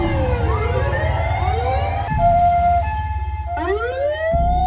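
Emergency-vehicle sirens wailing, their pitches gliding down and up over a low rumble. About three and a half seconds in, a siren winds up and settles on a steady pitch.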